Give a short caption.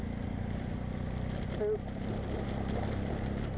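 Adventure motorcycle engine running steadily at low trail speed as the bike rides a dirt track.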